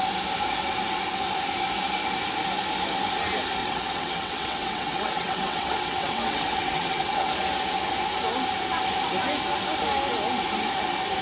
5.20pm train departing Swanage for Norden. Recorded using the on-board microphones of a DR-05 with windshield.